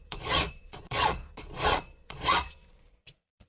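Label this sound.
hand file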